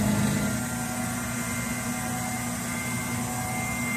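A Chinese-made mill-drill running a light facing pass across a metal block clamped in its vise, a steady motor and cutter hum. The hum steps up slightly in pitch about half a second in.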